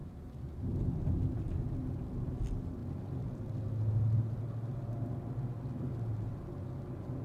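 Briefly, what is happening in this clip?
Volkswagen Vento's 1.2 TSI turbo petrol engine running under way, with tyre and road noise, rising and easing in surges.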